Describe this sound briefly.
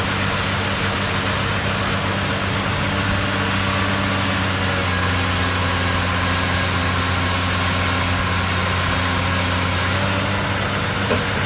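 Diesel engines of a Komatsu hydraulic excavator and a tractor running steadily, with a strong low hum whose note shifts a few times as the excavator's bucket pushes the tractor's trailer through the mud.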